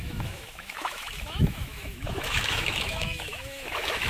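Wind rumbling on the microphone and gentle lapping of shallow seawater, with faint distant voices.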